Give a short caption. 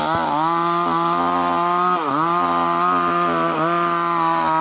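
Petrol chainsaw running at high revs while cutting into a tree trunk. Its engine note dips sharply and climbs back several times as the saw works through the wood.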